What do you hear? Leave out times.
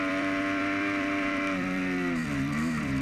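2012 Triumph Street Triple R's 675 cc inline-three engine at hard track pace, heard from on board the bike.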